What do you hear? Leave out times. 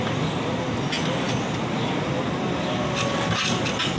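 Trampoline being bounced on.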